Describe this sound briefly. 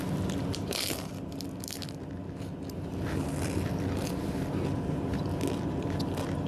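Close-miked biting and chewing of a pizza bread roll, with a few sharp crackly bites.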